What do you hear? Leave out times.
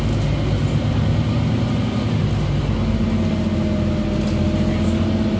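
Scania Omnicity N270UD double-decker bus's diesel engine, heard from inside the passenger saloon as the bus drives along, its pitch rising and falling repeatedly through the gears.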